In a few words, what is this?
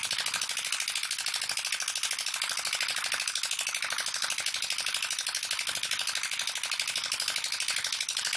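insect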